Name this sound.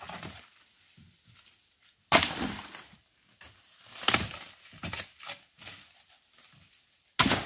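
knocks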